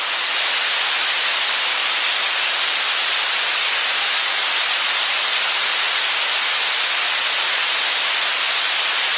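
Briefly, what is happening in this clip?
Steady rushing of river water over rapids, an unbroken high hiss with no change in level.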